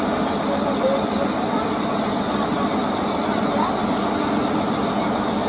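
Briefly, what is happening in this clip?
A large intercity coach's diesel engine running as the bus rolls slowly forward: a steady low hum with several engine tones.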